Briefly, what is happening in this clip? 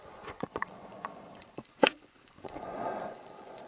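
Scuba diver's regulator breathing heard underwater through the camera housing.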